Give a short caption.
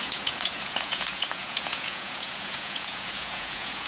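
Grated-potato fritters shallow-frying in oil on medium heat, browning underneath.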